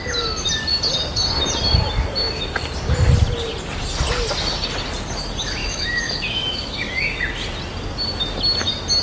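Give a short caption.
Birds singing and chirping.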